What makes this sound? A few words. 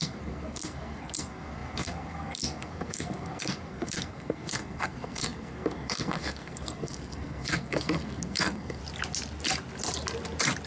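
slime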